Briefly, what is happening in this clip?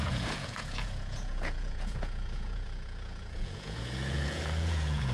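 A Volvo V70 estate's engine running as the car manoeuvres at low speed close by.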